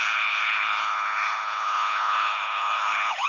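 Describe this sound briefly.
Fire truck siren sounding as the tanker passes.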